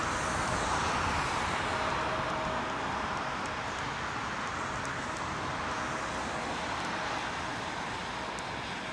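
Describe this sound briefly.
Twin turbofan engines of a Boeing 777 at takeoff thrust during the takeoff roll and climb-out.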